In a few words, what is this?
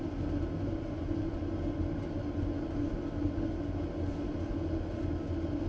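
oil furnace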